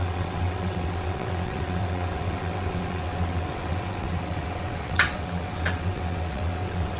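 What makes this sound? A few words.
rework station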